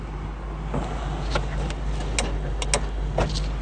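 Light clicks and knocks from the convertible soft top's windshield-header latch and the surrounding plastic trim being handled, over a steady low hum in the car's cabin.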